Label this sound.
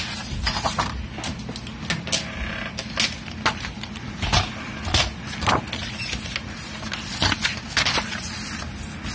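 paper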